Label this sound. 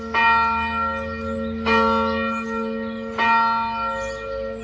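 church bell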